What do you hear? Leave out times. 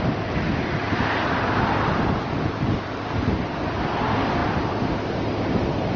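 Wind rushing over the camera microphone of a motorcycle at road speed. Underneath it runs the steady low note of the BMW R 1150 RS's boxer-twin engine.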